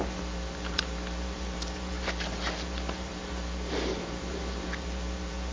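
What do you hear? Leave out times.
Steady electrical mains hum in the sound system.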